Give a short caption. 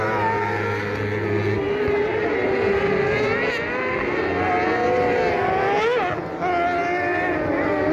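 Several kart cross karts' motorcycle engines revving high and shifting as they race, their pitches climbing and dropping over one another.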